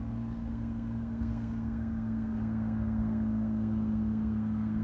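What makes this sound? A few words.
airplane engine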